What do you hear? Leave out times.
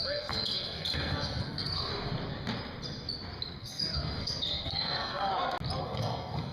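Basketball being dribbled and bounced on a hardwood gym floor during a game, with sneakers squeaking and players calling out, all echoing in a large hall.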